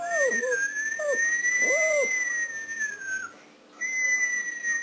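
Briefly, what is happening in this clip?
Alaskan malamute puppy howling. First come long, thin, high-pitched notes.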